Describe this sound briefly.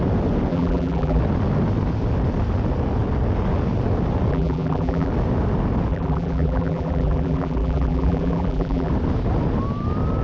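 Strong wind and road rush on a moving motorcycle's camera.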